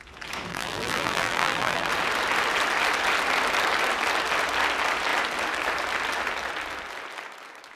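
Large audience applauding, swelling up over about a second, holding steady, then fading away near the end.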